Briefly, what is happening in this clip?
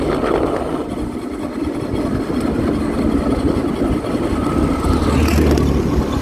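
Wind and tyre noise from riding an electric scooter along a paved road: a steady low rush with no engine note.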